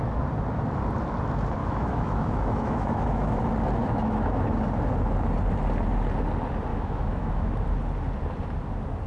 bergen: marktstraße - the city, the country & me: cobbled road
cars passing on the cobbled road
the city, the country & me: march 5, 2013